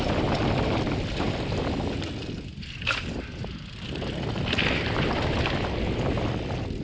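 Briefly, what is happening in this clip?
Wind rushing over an action camera's microphone, with tyre and drivetrain noise from a hardtail cross-country mountain bike riding fast down a dirt trail. Frequent knocks come from the bike jolting over bumps.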